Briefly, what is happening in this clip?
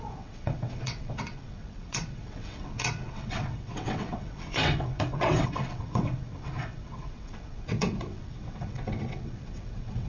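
Light clicks and knocks of small metal bicycle-pump parts being handled and fitted together on a wooden table.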